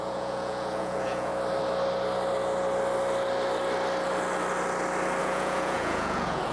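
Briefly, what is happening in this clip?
A tractor engine drives the Japa 395 firewood processor through its PTO, with a steady whine over the engine's drone.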